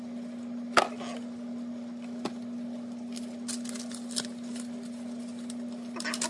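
A steady low hum under light handling noise from a cardboard camera box and its papers. A sharp click comes about half a second in, a softer one about a second and a half later, and faint rustles and knocks follow.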